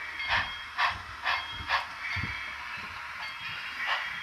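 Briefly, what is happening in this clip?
Model steam locomotive sound.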